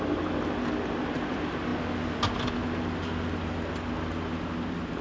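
Steady low mechanical hum over a constant wash of noise, with one sharp click about two seconds in.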